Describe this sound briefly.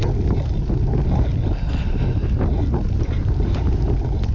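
Steady wind rumble on the microphone of a moving bicycle, mixed with the tyre noise of riding over a wet, muddy dirt road and a few faint ticks.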